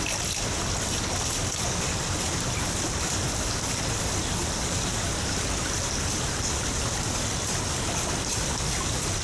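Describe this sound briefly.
Whitetail buck wading across a shallow brook.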